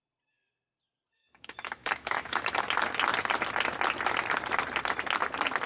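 Silence, then about one and a half seconds in, many people applauding, building quickly and holding steady.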